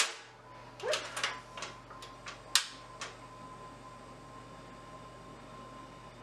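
Portable gas camp stove being lit: two sharp snaps of its push-button igniter about two and a half seconds apart, with smaller clicks and knocks of the knob and pot between them. After that the lit burner gives a faint steady whine.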